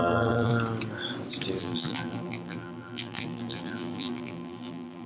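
Computer keyboard typing: a quick, irregular run of key clicks that thins out toward the end. It opens with about a second of a person's voice holding one drawn-out sound.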